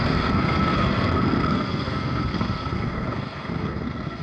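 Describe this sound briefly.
Mercury Racing XR2 V6 two-stroke outboard running at high speed, a steady high whine over the rush of wind and water from the boat at speed.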